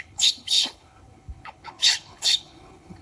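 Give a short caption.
Baby macaques squealing in short, high-pitched cries.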